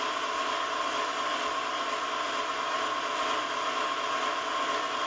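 Steady whirring hum of a running machine with a constant high tone.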